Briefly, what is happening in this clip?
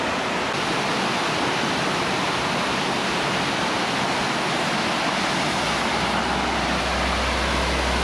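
Waterfall pouring, a loud, steady rush of falling water.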